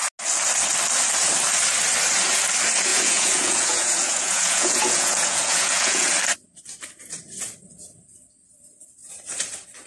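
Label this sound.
boiling water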